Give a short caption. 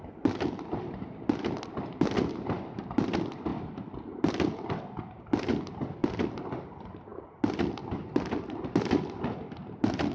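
Aerial fireworks display.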